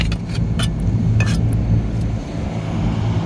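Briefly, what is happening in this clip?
Ice being chipped and broken off a frozen-up refrigerated case evaporator coil and drain pan, with repeated sharp clinks and knocks of ice over a steady low hum. The ice has built up because the drain is plugged.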